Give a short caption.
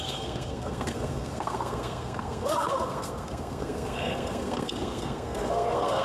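Tennis rally.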